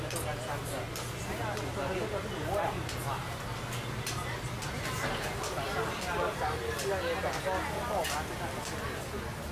Xuchang St., Zhongzheng Dist. - Followed a blind
In the corner of the street, Followed a blind, The visually impaired person is practicing walking on city streets, Zoom H6 Ms + SENNHEISER ME67